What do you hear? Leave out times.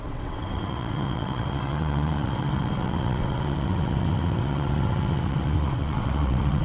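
MAN NG 313 articulated city bus heard from on board: its diesel engine runs steadily.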